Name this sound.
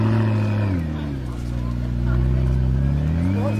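car engine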